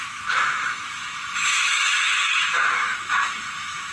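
Zimo sound decoder in an HO-scale Roco BR52 model steam locomotive playing steam sounds through its small speaker, thin with no bass: a short chuff about half a second in, a long hiss of escaping steam, then two more short chuffs.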